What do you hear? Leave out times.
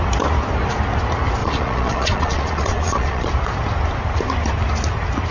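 Tennis ball being hit and bouncing in play: sharp knocks.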